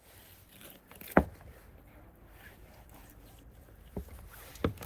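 Knife cutting raw lamb away from the ribs on a wooden board. One sharp knock comes about one and a half seconds in, and a few lighter knocks come near the end.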